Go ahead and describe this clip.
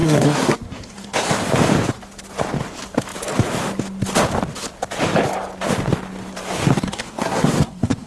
Sound effects > Human sounds and actions
footsteps snow 1
footsteps on snow recorded with zoom h6